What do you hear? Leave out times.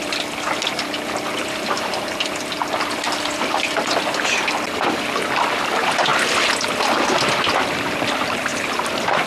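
Water lapping and splashing against the hull of a drifting fishing boat.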